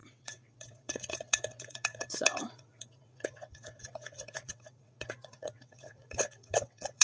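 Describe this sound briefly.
A spoon stirring thick pancake batter in a ceramic mug.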